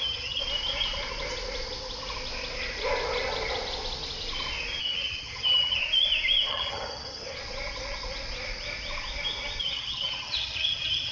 Birds singing, For wetlands, Frogs chirping